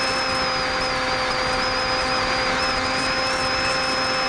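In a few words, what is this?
model aircraft motor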